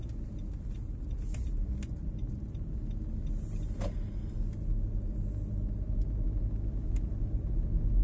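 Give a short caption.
Car interior driving noise: a steady low engine and road rumble heard from inside the cabin, with a few single faint clicks.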